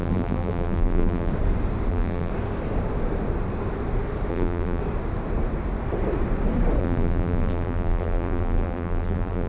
Standing beneath the freeway lanes, Sound from highway traffic, Traffic Sound, Sound from highway, Aircraft flying through, Birds singing, Binaural recordings, Zoom H4n+ Soundman OKM II
16 February, 16:27